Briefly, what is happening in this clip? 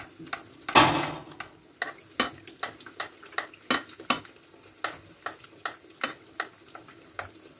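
Hot oil crackling and popping around squares of almond-stuffed rghaif pastry frying in a pan.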